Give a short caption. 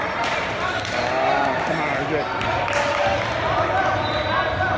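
Basketball game sounds echoing in a large gym: the ball bouncing, short high sneaker squeaks, and players and spectators talking and calling out.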